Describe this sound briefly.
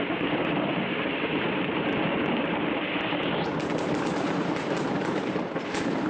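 Many fireworks going off at once.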